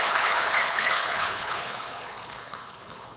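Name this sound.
audience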